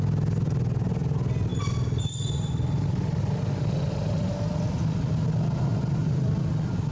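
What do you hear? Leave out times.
A steady low engine drone, like a motor vehicle running nearby.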